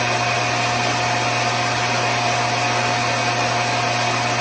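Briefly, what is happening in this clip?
RevAir reverse-air hair dryer running at suction tension setting 5, its wand drawing hair in while it dries. It makes a steady rush of air with a low hum and a thin, constant whine that do not change.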